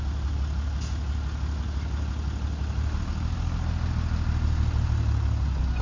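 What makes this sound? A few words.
truck engine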